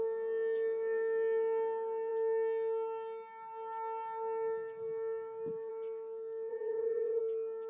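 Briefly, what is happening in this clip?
ACA P-15 rotating outdoor warning siren sounding the steady Alert tone, one held pitch with overtones.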